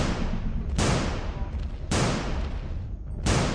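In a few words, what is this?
gunshot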